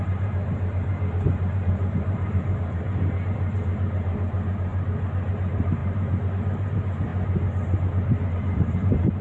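Steady low engine rumble, with a few short knocks near the end.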